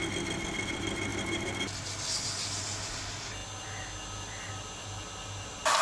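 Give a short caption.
Metal lathe running while turning a small steel part.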